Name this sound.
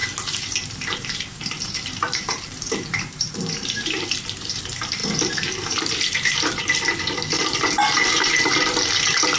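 frying oil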